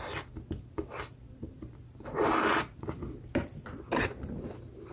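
Close-up eating sounds of chow mein noodles: a slurp as the noodles go in, then chewing with small wet mouth clicks. About two seconds in comes one louder, half-second breathy rush.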